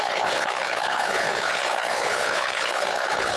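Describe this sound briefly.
Battery-powered tea harvesting machine running as it shears tea shoots with a steady motor whine.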